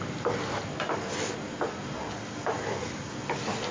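Wooden spatula stirring a thick milk and cornflour pudding mixture in a pan, knocking against the pan's side and bottom in irregular taps, about six or seven of them, over a faint steady hiss.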